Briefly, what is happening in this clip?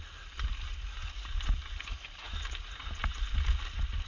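Mountain bike descending a rough, rocky trail, heard from a camera mounted on the rider: tyres rattling over stones, with frequent sharp knocks and clatter from the bike, under a steady low rumble.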